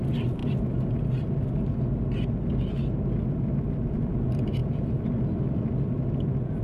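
Steady low roar of an Airbus A330-300 cabin at cruise, jet engine and airflow noise heard from a window seat over the wing, with faint short clicks now and then during mild turbulence.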